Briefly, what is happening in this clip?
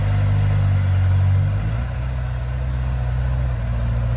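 Dump truck's diesel engine running steadily while the truck tips its load of rock and soil and lowers its bed.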